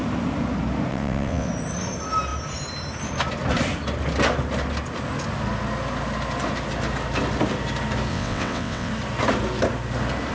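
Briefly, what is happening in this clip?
Automated side-loader garbage truck working a row of wheeled carts: its diesel engine runs steadily while the hydraulic arm grabs, lifts and dumps the carts.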